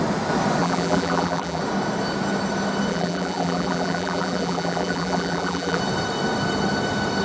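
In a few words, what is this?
electric train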